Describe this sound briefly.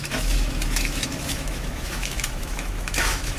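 Paper flowers and the dry twigs of a grapevine wreath crackling and rustling as fingers press the flowers into place, in scattered small clicks.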